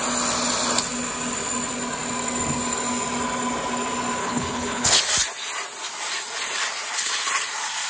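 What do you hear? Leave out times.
CNC knee mill's spindle running an end mill around a disc on a light finish contour pass, under a steady hiss of mist coolant spray.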